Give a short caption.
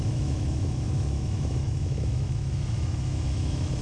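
KTM 1290 Super Adventure S V-twin engine running steadily under way.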